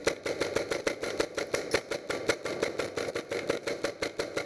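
An airsoft gun firing one long full-auto burst, about ten shots a second, close by; it stops just before the end.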